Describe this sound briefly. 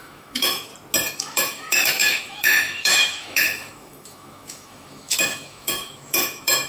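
Metal spoon and fork clinking and scraping against a plate as the last of the food is gathered up, in three runs of quick clinks separated by short pauses.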